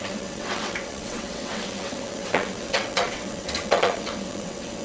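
A few light knocks and clicks in the second half as fishing rods are handled, one set down and another picked up, over a steady low hum.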